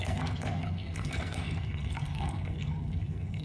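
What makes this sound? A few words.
liquid pouring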